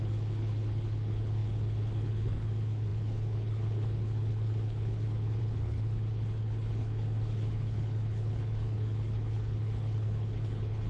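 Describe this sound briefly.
Peugeot 205 XS's 1.4-litre four-cylinder carburetted engine (TU3S) running at a steady cruise, heard from inside the cabin as a constant low drone, with a steady hiss of tyres on the wet road.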